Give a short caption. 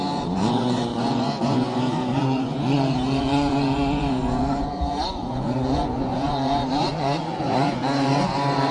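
Small two-stroke petrol engines of several 1/5-scale RC off-road trucks racing together, each revving up and down in pitch as they accelerate and lift off, their buzzing overlapping.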